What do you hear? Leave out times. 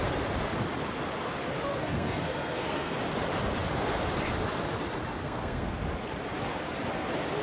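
Sea waves and wind: a steady noise of moving water with wind rumbling on the microphone.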